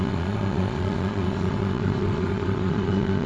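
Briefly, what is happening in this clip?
A steady mechanical hum with a constant low drone and an even tone above it, unchanging throughout.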